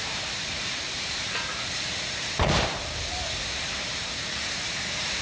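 A burning beer delivery truck: a steady roar and hiss of the fire, broken about halfway through by one sharp, loud bang as something bursts in the heat, which the onlooker takes for beer kegs exploding.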